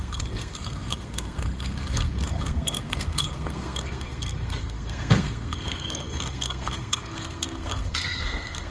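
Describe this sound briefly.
Light, irregular jingling and clicking of small things carried by a person walking, over a low rumble from the handheld phone's microphone.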